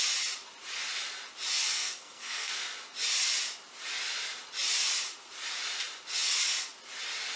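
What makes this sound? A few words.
breathing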